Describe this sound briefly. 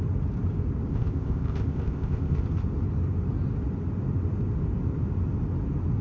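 Steady cabin noise inside an Airbus A320-family airliner on approach with flaps extended: engine hum and airflow rushing past, mostly low, with a faint steady whine over it.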